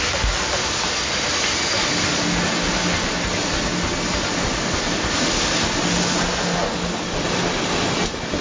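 Steady loud hiss of a Prima Domino 5-axis laser cutting head's assist-gas jet as it cuts sheet metal, with a faint low hum under it.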